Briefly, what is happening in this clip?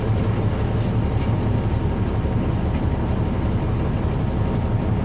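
NABI 416.15 transit bus with a Caterpillar C13 ACERT diesel engine running steadily, heard on board as an even low rumble with a faint steady high tone.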